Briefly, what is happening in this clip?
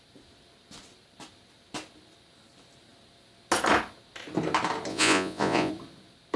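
Steel tooling clinking and clanking against the lathe's tool post while a cutoff tool is fitted, a scatter of separate metal knocks.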